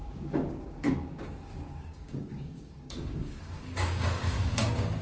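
Short metal knocks and clicks, then a longer clatter as the small stainless-steel phone cabinet door in an elevator car is handled and pulled open, over a low steady hum.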